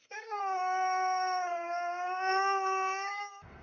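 Siberian husky howling: one long, steady howl held at nearly the same pitch for about three seconds, cut off sharply near the end.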